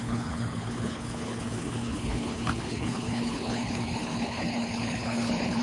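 Outdoor air-conditioner condenser unit running, a steady low hum from the compressor under the whoosh of its fan.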